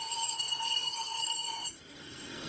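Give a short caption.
Forged steel axe head pressed against a spinning bench grinder wheel: a steady, high-pitched metallic screech of grinding, broken off briefly a few times.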